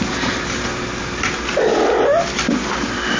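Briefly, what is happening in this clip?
Young kittens scuffling at a sisal scratching post: a few soft knocks and bumps.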